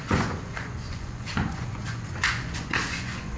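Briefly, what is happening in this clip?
A basketball bouncing and thudding on a concrete court at irregular intervals as it is dribbled and played, with a few louder hits scattered through.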